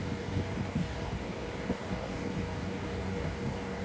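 Steady engine drone, a low hum with a faint steady higher whine over it.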